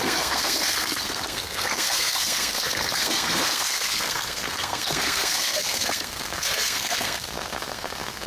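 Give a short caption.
A boxer dog splashing about in a shallow rain puddle.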